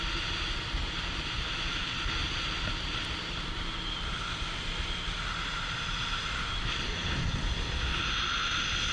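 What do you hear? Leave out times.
A 90 hp outboard motor pushing a small aluminium boat at speed, its steady high whine mixed with water rushing past the hull and wind rumbling on the microphone.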